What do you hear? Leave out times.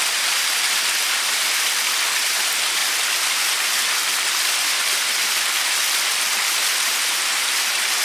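Steady rushing of a mountain stream cascading over rocks in small waterfalls: an even, unbroken hiss of falling water.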